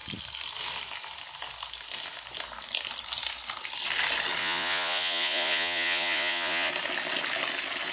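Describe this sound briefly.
A stream of water pouring onto grated coconut in a plastic bowl, adding water for squeezing out coconut milk.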